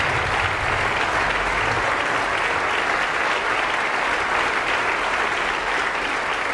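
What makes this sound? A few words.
audience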